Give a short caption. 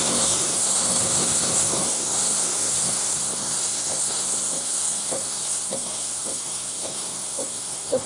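Yorkshire Engine Company 4-6-2 'Winston Churchill', a 15-inch-gauge miniature steam locomotive, moving off with its cylinder drain cocks open and making a loud, continuous steam hiss.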